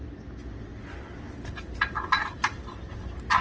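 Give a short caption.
Irregular light metallic clicks and clinks of steel bolts being started by hand into the transaxle's aluminium motor mount, over a faint steady low hum.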